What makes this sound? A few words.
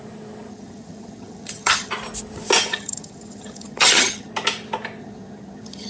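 hand tools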